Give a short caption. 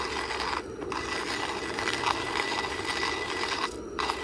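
Hand coffee grinder crunching through beans, a steady gritty grinding with a few short pauses.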